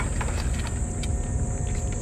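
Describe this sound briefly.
Cats eating wet food from a metal dish.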